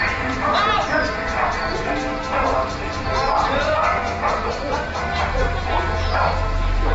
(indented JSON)
{
  "title": "忠烈祠, Hualien City - Morning and sports",
  "date": "2014-08-29 06:41:00",
  "description": "Birdsong, Morning at Park, Many older people are sports and chat\nBinaural recordings",
  "latitude": "23.99",
  "longitude": "121.61",
  "altitude": "22",
  "timezone": "Asia/Taipei"
}